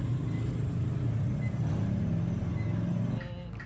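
A road vehicle's engine running close by, a steady low rumble that falls away about three and a half seconds in as it moves off, with a thin high whine over the first two seconds.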